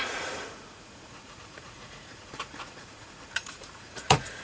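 A breath out about a second long, then a few faint taps and clicks of handling small wooden skewers and a chipboard model, with one sharper tap near the end.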